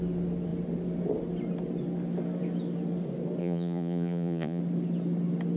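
Bow-mounted electric trolling motor humming steadily, with short high chirps of small birds over it and a few light clicks.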